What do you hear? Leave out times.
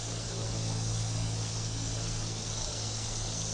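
Steady outdoor ambience beside a creek.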